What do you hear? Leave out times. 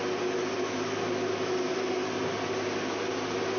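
Steady drone of a ship's engine-room machinery running: a constant loud hum with several fixed tones over a noisy haze.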